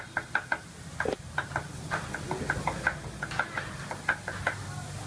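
Cleaver chopping garlic on a round wooden chopping board: quick, uneven knocks, about four or five a second.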